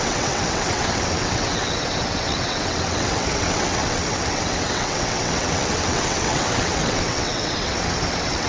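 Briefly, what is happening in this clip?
Onboard sound of a radio-controlled model airplane.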